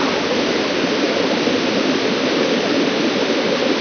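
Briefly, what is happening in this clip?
Water running steadily through a small ditch, with a couple of faint ticks.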